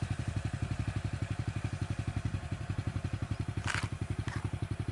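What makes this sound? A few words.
motorcycle engine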